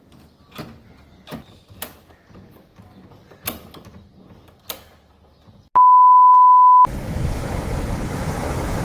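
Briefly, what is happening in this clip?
Metal clicks and knocks of a sliding bolt latch and a lever door handle being worked by hand.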